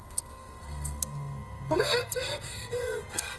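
A high voice gasping and whimpering in short, pitched breaths from about one and a half seconds in, over a brief low rumble just before it.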